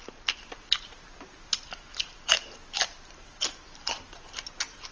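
A person chewing a mouthful of tteokbokki rice cakes and leftover fried chicken close to the microphone: wet, smacking mouth clicks at irregular spacing, roughly two a second.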